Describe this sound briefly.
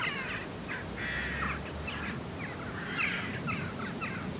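A large flock of Eurasian jackdaws calling overhead: many short, overlapping calls, denser in some moments and thinner in others.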